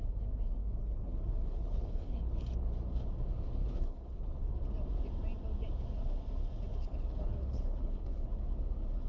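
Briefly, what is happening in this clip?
Car engine and road noise heard from inside the cabin while driving: a steady low drone with an engine hum.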